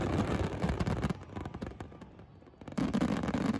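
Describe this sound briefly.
Aerial fireworks shells bursting in a dense, rapid barrage of loud bangs and cracks. It comes in two waves.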